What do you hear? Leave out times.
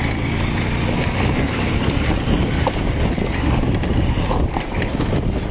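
Motorcycle engine running while riding over a rough gravel and dirt track, with steady wind buffeting the microphone.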